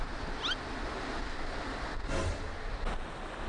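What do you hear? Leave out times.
Sea surf washing onto a sandy beach, a loud, steady rush of breaking waves.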